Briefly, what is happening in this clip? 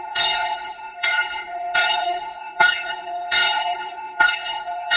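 A church bell swinging in its tower.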